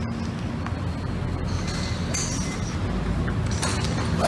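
Golf club striking a ball off a tall chest-high tee near the end: a single sharp click with a brief ringing tail, over a steady low driving-range hum.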